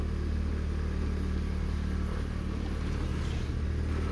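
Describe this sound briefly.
Motorcycle engine running while riding along.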